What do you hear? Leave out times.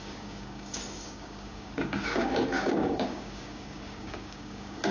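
Round metal cable connectors of a beauty machine's treatment handpiece clinking and rattling as the cable is handled and plugged into a socket on the machine's back panel: a sharp clink.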